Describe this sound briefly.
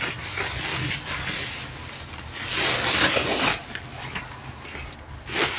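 Shiny thin nylon shell of an ultra-thin duck-down puffer jacket rustling and swishing as it is handled, in irregular swishes, some louder than others.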